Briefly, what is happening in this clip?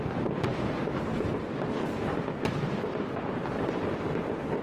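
Aerial firework shells bursting in a continuous barrage, many bangs in quick succession over a steady rumble and crackle.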